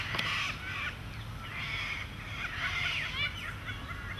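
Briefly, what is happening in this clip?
A dense chorus of many birds giving harsh, chattering calls over one another without a break, with a faint steady low hum underneath.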